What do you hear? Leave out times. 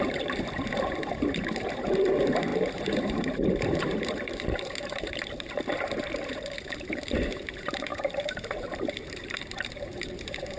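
Muffled underwater sound picked up by a camera held below the surface: steady gurgling water noise with scattered clicks and a few louder knocks.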